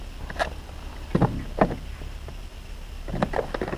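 Cardboard product box being handled and set down on a wooden tabletop: a few light knocks and scrapes, with a quick cluster of them near the end.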